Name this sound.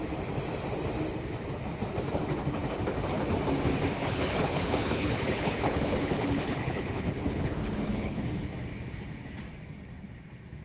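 train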